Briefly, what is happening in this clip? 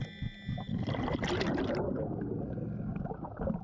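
Scuba diver breathing through a regulator underwater: repeated bursts of exhaled bubbles gurgling past the microphone, with quieter hissing inhalations between them.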